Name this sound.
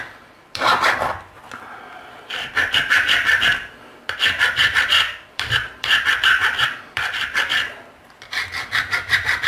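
hand file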